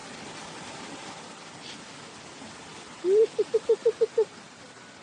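Small rocky stream running and splashing steadily over stones. A bit past the middle comes a brief, louder run of about six quick high-pitched calls.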